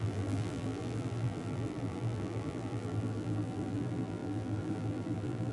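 A motor humming steadily, low and even, with no change in pitch or level.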